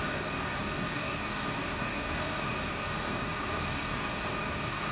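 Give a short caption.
Helicopter in steady flight, heard from inside the cabin: a constant loud engine and rotor drone with several steady high tones running through it.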